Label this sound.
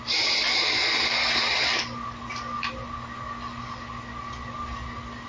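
vape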